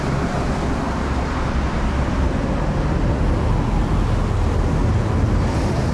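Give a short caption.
Road traffic noise: a steady low rumble of car engines and tyres in dense, slow traffic.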